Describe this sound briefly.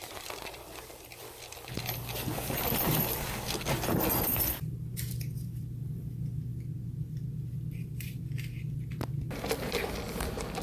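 Rustling and knocks from a phone being handled and carried while walking.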